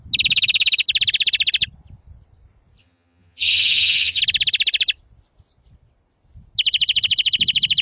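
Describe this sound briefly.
European greenfinch calls.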